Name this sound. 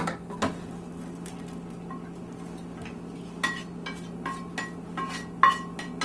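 pots and pans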